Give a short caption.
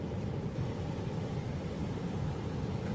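River water rushing over shallow rapids: a steady, even noise, heaviest in the low end.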